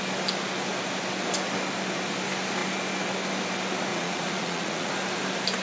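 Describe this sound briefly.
Homemade box-gluer machine running.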